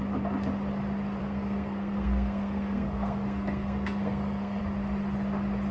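A steady motor hum with an even hiss, with a few light clicks.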